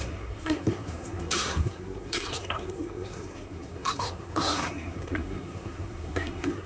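Metal spoon stirring thick pork menudo stew in a black wok, scraping against the pan in short irregular strokes about every second, over a steady low hum.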